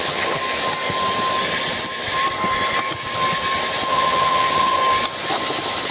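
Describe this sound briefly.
MOOSOO K17 cordless stick vacuum running with a steady high motor whine and rushing air as its hose nozzle sucks dog fur out of car floor carpet, with small knocks of the nozzle against the carpet and trim.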